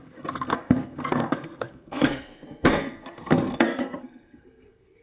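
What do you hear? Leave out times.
Metal hand tools clinking, knocking and scraping against a vacuum cleaner motor's metal impeller as its centre nut is worked loose with an adjustable wrench and pliers, a screwdriver jammed in the blades to hold it. Irregular bursts of sharp clicks and knocks, with a few quiet spells between them.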